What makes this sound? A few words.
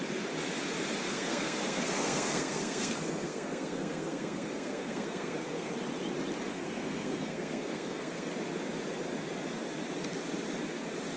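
ocean waves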